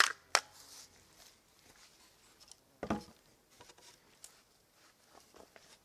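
Wooden beam being handled on a wooden sawhorse: a few sharp knocks near the start, a dull wooden thud about two and a half seconds in as the beam is set down, and light scattered knocks and shuffling.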